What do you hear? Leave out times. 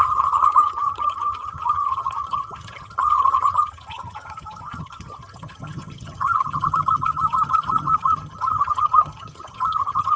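Zebra dove (perkutut) cooing.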